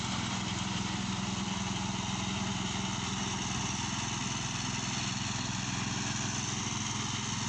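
Mini tractor engine running steadily under load, driving a rear-mounted rotary slasher whose spinning blades are cutting grass. A constant engine hum with a hiss over it, unchanging throughout.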